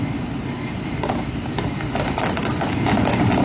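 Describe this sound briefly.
Mid-size pickup truck driving.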